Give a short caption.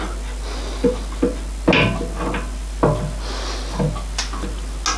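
Steel tooling being handled on a drill press table: a small machine vise, locking-pliers clamps and steel blocks set in place and clamped, giving scattered metallic clicks, clinks and knocks, a few of them sharp.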